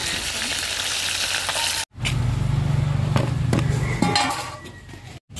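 Chicken pieces sizzling as they fry in hot oil in a wok, a dense hiss for about two seconds. After an abrupt cut it gives way to a low rumble with a few sharp knocks.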